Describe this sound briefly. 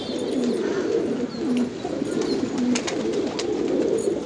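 A loft full of domestic pigeons cooing continuously, many birds overlapping into a steady low warble. Scattered sharp clicks and a few faint high chirps sound over it.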